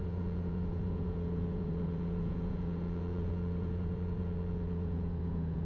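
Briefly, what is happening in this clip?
Honda CB1000R's inline-four engine running while riding.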